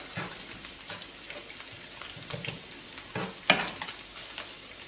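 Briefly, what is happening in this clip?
Breadcrumbs frying and sizzling in olive oil in a non-stick frying pan, stirred with kitchen tongs that click and scrape against the pan. The crumbs are being toasted until crisp without burning.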